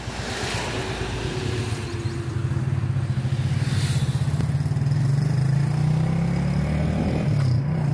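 Motorcycle engine idling with an even beat, then pulling away and accelerating, its pitch rising steadily over several seconds. A gear change comes about seven and a half seconds in, and wind rushes over the microphone near the end.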